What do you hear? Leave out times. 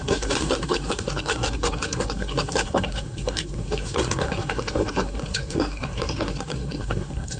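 Close-miked mouth sounds of a person eating chicken feet curry with rice: wet chewing and biting with many small sharp clicks and crunches, over a steady low hum.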